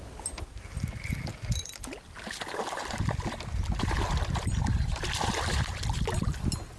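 Bass splashing and thrashing at the water's surface as it strikes and fights a swimbait, over heavy low rumbling noise on the microphone that comes in suddenly at the start and again about two and a half seconds in.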